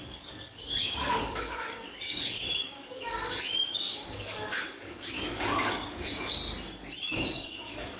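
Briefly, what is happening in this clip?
Many small caged songbirds chirping and calling over one another in quick, overlapping bursts.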